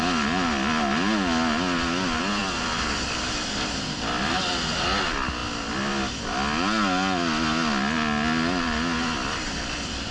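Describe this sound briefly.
Motocross bike engine being ridden hard, its pitch repeatedly rising and falling with the throttle.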